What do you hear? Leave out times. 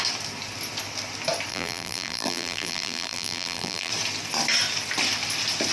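Tempering of mustard seeds, lentils, cashews, chillies and curry leaves sizzling in hot oil in a stainless steel kadai.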